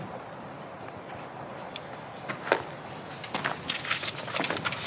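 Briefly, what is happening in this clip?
Pages of a book being handled and turned.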